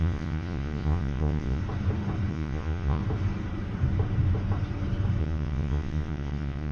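Interior ride noise of a Düwag GT8S articulated tram in motion: a steady low rumble with a few light knocks and a faint steady high whine.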